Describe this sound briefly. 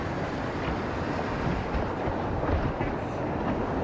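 Steady rushing of whitewater around an open canoe running a river rapid, with a few brief sharp splashes or knocks from paddle strokes.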